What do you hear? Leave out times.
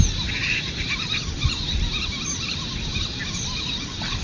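Small birds chirping and twittering throughout, many short high calls overlapping.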